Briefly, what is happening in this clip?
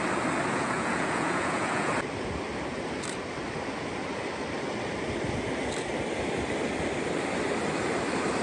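Steady rush of a stream's flowing water.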